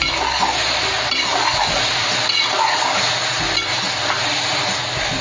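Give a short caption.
Boiled black chickpeas sizzling in ghee in an aluminium pressure-cooker pot, with a metal spoon scraping and clinking against the pot as they are stirred. This is the bhunai stage, frying the chickpeas until the ghee separates.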